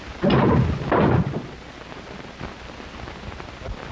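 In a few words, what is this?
thud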